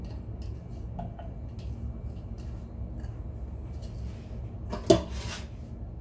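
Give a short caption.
Glass bowl and spatula tapping and clinking against a glass mixing bowl while grated carrots are scraped out.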